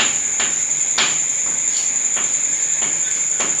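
Chalk writing on a blackboard: a handful of short taps and scrapes as letters are formed, over a steady high-pitched whine.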